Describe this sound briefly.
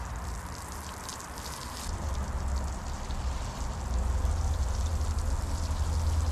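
Water hissing from a garden hose spray nozzle and pattering onto a bed of sand, wetting it down.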